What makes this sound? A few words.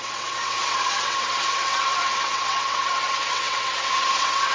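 vehicle engine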